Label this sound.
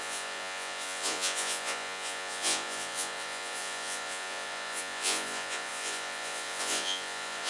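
heating appliance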